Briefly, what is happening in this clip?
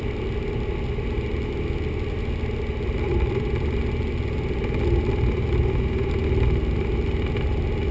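1974 Cessna 172's four-cylinder Lycoming engine and propeller droning steadily in level flight, heard inside the cockpit.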